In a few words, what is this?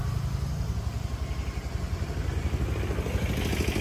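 engine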